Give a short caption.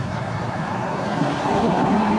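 A motor vehicle passing.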